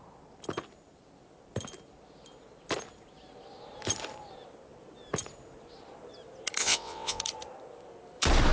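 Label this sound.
gunfire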